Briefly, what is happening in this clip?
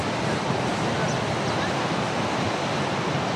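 Stormy surf breaking steadily on a sandy beach, with strong wind buffeting the microphone. Short high calls of gulls come through now and then.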